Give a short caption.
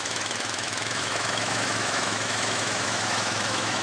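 Yamaha Grizzly 450 ATV engine running steadily under a constant rushing hiss.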